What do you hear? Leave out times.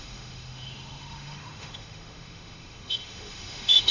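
Steady low road rumble and street traffic heard from an open e-rickshaw on the move.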